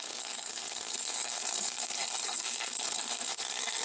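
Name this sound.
welder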